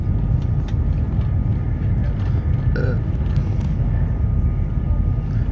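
Steady low rumble of a moving passenger train, heard from inside the carriage, with a faint steady whine above it.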